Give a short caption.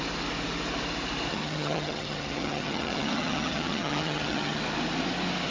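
Loaded Tata tipper truck's diesel engine pulling away and driving off, the engine note shifting up and down as it moves.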